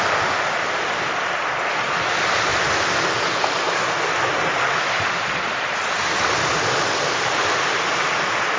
waves of Nida, the sea beyond the hill
waves of Nida water and sea sounds
3 November 2011, ~16:00